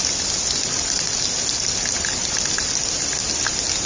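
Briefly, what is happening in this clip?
Water pouring steadily from a roadside spring's pipe spout and splashing onto the wet ground below, with a few small ticks of drips and splashes.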